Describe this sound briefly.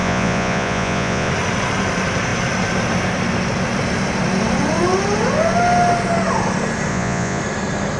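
A Caterpillar 785C haul truck's diesel engine running steadily as the truck drives past, over the drone of other heavy mining machinery.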